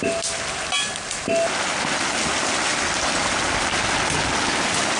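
Raw jackfruit pieces sizzling in a large steaming steel pan, a steady hiss that grows louder about one and a half seconds in. Near the start a steel plate knocks twice against the pan with a short metallic ring as turmeric powder is tipped in.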